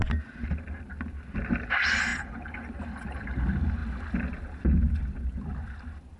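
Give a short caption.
Water lapping and slapping against a Sprint 15 catamaran's hull in shallow water, with sharp knocks and splashes as the boat is handled and its launching wheels and skeg protectors are taken off.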